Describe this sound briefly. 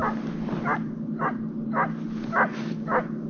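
Russian hound giving tongue on a hare's trail.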